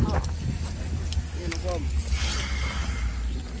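Steady low rumble of wind on a phone microphone outdoors, with a few faint voices and a short click right at the start.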